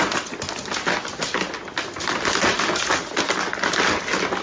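A plastic dog-food bag rustling and crinkling in quick, irregular crackles as a pug puppy rummages with its head inside it.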